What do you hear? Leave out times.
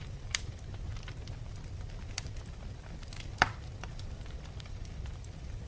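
Wood fire crackling in a fireplace: scattered sharp pops and snaps over a steady low rumble.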